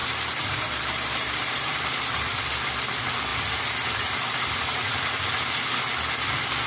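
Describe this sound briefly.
Stuffed squid sizzling steadily in hot oil in a pan, over a low hum.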